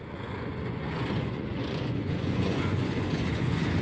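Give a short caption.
Rail-train flatcars rolling slowly past, their wheels clicking over the rail joints.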